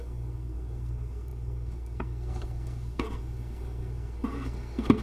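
Manual caulking gun laying a bead of white silicone caulk: about five short clicks from the trigger and plunger rod over a steady low hum.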